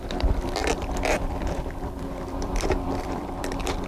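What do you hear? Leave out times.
Rubber go-kart racing tire being forced by hand over the lip of its wheel rim.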